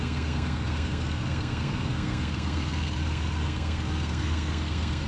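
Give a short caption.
P-51D Mustang's Packard Merlin V-12 engine running steadily in flight, heard from inside the cockpit: a constant low drone under a broad rush of air noise, unchanging throughout.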